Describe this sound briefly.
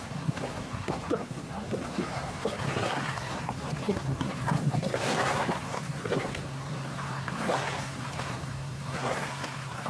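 A dog wading through shallow lake water.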